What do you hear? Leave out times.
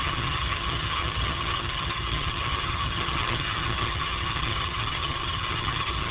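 Piper PA-28 Warrior in flight: its four-cylinder piston engine and propeller drone steadily, mixed with heavy airflow rushing over the microphone mounted under the tail. The sound holds even and unchanging throughout.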